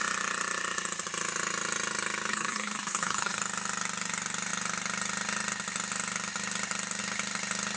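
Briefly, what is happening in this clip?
A GEET-modified 49cc bicycle engine running steadily at idle, just after being started.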